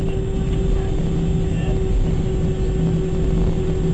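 Airbus A319 jet engines running at idle while the aircraft taxis, heard inside the cabin over the wing: a steady low rumble with a constant hum on top.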